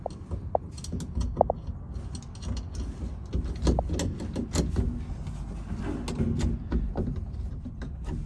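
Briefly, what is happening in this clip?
Small metal parts of a door latching mechanism clicking and clinking as they are fitted by hand, with a few short metallic pings, over a steady low hum.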